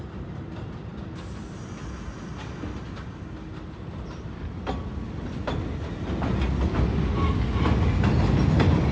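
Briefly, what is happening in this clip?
R68 subway train running past on elevated steel track: a heavy rumble with the clickety-clack of wheels over rail joints.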